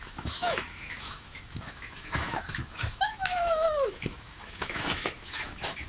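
Puppy whining: a brief falling squeak about half a second in, then a longer whine in the middle that holds its pitch and then drops away, over faint rustling and small clicks of puppies moving about.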